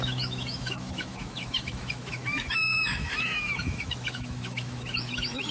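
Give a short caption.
Farmyard birds: chickens clucking and small birds chirping in short repeated bursts.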